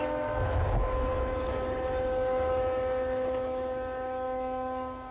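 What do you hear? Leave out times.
Ship's horn sounding a long chord-like blast.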